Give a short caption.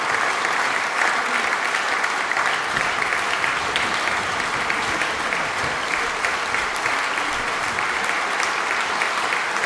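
Large audience applauding steadily, a dense even clapping that neither builds nor fades.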